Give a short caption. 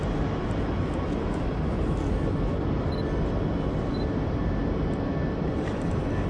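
Steady low rumble of a large railway station hall.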